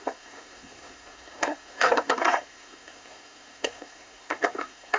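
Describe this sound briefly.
Hand screwdriver turning out small screws from a metal end plate: scattered clicks, short scrapes and small metallic clinks, some in quick clusters, with quiet gaps between.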